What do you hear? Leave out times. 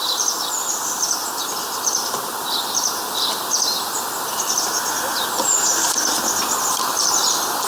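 Small birds chirping over and over in short, high calls, over a steady hum of city background noise.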